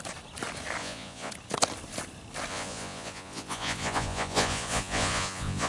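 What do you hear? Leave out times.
Footsteps scuffing on infield dirt with scattered sharp knocks and pops, the sounds of a softball fielding drill: ground balls taken into a leather glove and thrown.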